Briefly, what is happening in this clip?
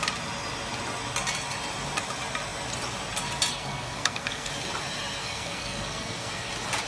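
Automatic aluminum tube filling and folding machine running, a steady mechanical noise with frequent short metallic clicks and knocks.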